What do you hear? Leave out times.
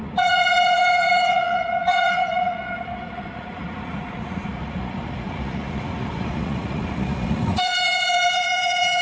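A train sounds its horn.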